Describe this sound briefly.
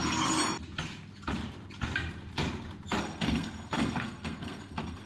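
Irregular knocks, clunks and scrapes of hands working an over-sink electric water heater and its pipe fittings loose.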